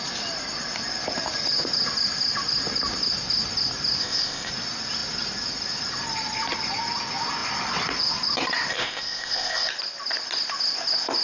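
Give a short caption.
Insects chirping in a steady, rapidly pulsing high trill.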